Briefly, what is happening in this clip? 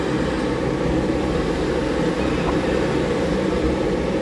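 Gas burner firing steadily under a large aluminium cooking pot.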